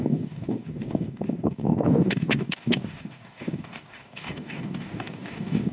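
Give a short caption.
A palomino Quarter Horse mare's hooves trotting through mud, slush and crusted snow in an uneven patter.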